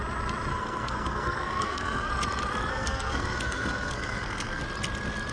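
Whine of an RC truck's electric motor and gearbox, rising slowly in pitch as the truck picks up speed, with light irregular clicks as its tyres roll over the gaps between wooden deck planks.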